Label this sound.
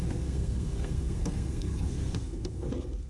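kayak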